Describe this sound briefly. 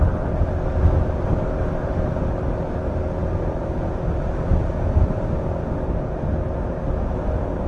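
Honda Forza 350 scooter's single-cylinder engine humming steadily at road speed under heavy wind rush and buffeting on the microphone.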